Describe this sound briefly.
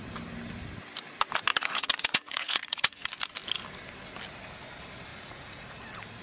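Hard plastic mug cracking and splintering under a slowly rolling car tire.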